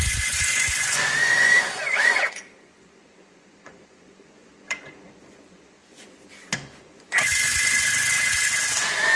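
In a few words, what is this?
impact wrench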